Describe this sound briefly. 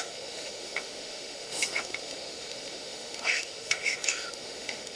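Onion and green chillies sizzling as they are sautéed in hot oil in a kadhai, with a spatula scraping and knocking against the pan as they are stirred.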